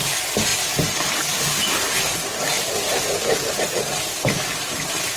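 Thick onion-tomato masala gravy sizzling in a non-stick frying pan while a wooden spatula stirs it, with a few light knocks of the spatula against the pan.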